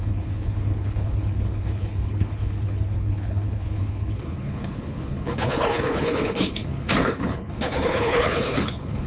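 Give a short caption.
Hand work with rubbing and scraping over a steady low hum.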